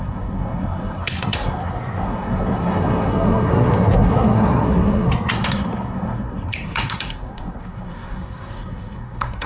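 Sharp metallic clicks and clinks from wire strippers snapping and small metal connector pins knocking on a wooden bench while motorcycle stator wires are stripped, coming in several short clusters. A low rushing noise swells and fades about halfway through.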